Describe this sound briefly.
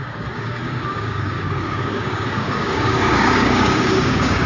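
Road traffic: engines of passing vehicles swell and fade several times over a continuous street background.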